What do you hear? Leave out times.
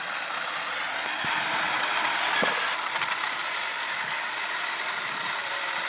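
Small battery-powered electric gear motors driving the wheels of a homemade ride-on costume, a steady mechanical whirring together with the wheels rolling on a concrete sidewalk.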